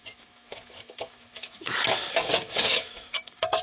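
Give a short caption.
A valve cover being worked loose by hand from the cylinder head of a 454 V8 with the engine off. Scattered sharp clicks and knocks of metal on metal are heard.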